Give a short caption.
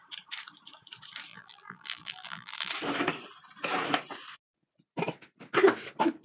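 Irregular bursts of clicking, crinkling and scraping as a foil Maggi seasoning sachet is snipped open with scissors and shaken out into the pan, with spoon stirring in the pan between bursts.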